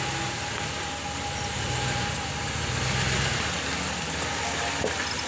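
Jeep Wagoneer's engine running low and steady as the SUV crawls over rocks on a dirt trail, with a sharp knock about four and a half seconds in.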